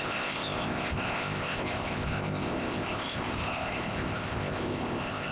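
Xcentric Ripper JGXR40, a hydraulically driven eccentric ripper on an excavator, working limestone rock: a loud, continuous metallic rattling and grinding with a thin high whine running through it.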